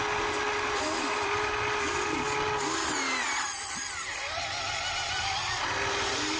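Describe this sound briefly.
Electric gear motors of a Huina remote-control excavator whining as the boom, arm and bucket move, the pitch rising and falling with each movement and stopping briefly between moves.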